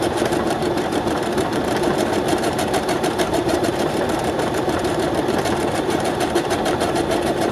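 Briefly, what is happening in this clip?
Brother SQ9130 computerized sewing machine stitching steadily at speed, with a rapid, even stitch rhythm, sewing a decorative heart stitch pattern.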